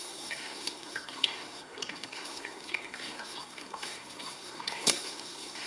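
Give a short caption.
Water bubbling and dripping steadily in an HHO electrolysis cell making gas.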